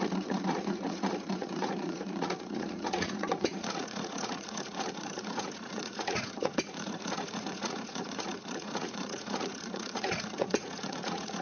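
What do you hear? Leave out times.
c. 1912 Domestic Type A 1½ hp sideshaft engine running steadily.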